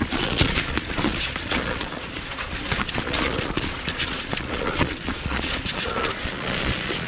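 Mountain bike riding down a wet, muddy trail: steady tyre and wind noise with frequent rattling clicks and knocks from the chain and frame.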